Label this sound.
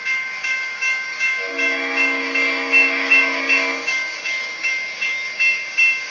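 crossing bell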